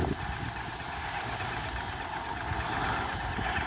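Small engine of a paint sprayer running steadily, with a continuous hiss over a low rumble.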